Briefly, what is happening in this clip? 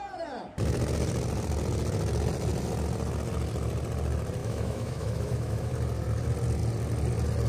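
Pro Mod drag car's V8 engine running loud and rough.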